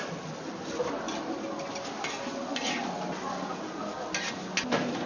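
Steady sizzling hiss, like food frying on a hot griddle, under the general din of a street-food stall, with a few short light clicks of food being handled.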